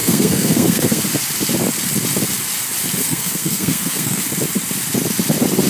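Blower air blast rushing and hissing as it sweeps topdressing sand off aeration plugs on turf, with a gusty, crackling rush underneath.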